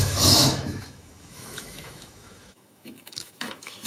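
A metal measuring cup scooping dry soil from a galvanized bucket: a short gritty scrape in the first second, then a few faint clicks near the end.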